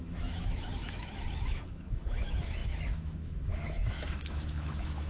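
Spinning fishing reel cranked in several short bursts of high whirring, over a steady low rumble.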